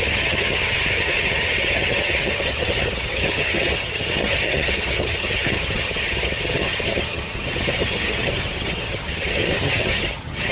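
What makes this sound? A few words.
firework fountain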